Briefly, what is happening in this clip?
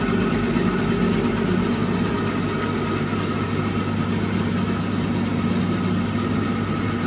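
Startrite 352 bandsaw running idle: a steady three-phase motor hum with blade and wheel whir.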